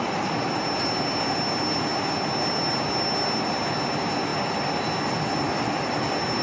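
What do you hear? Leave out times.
Large machine tool cutting a toothed steel slewing-bearing ring: a loud, steady mechanical noise with a high, steady whine.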